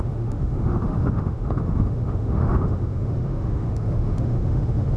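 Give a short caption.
Wind rumbling and buffeting an outdoor microphone, steady with gusts rising and falling.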